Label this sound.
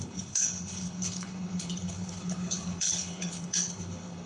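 cooking pot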